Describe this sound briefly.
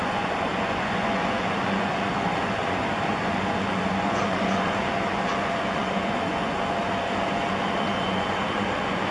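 Ship's engine running steadily: a low drone with a hum that fades and returns, under an even wash of noise.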